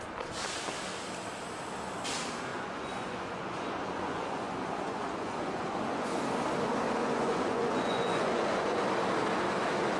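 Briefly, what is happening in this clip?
City bus driving past close by.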